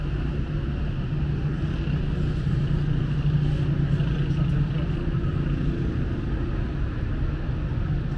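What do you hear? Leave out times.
Steady low rumble of city street traffic, running evenly with no sudden sounds.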